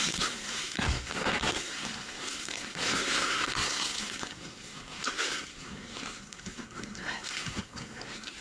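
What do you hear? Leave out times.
Shovel digging into forest soil.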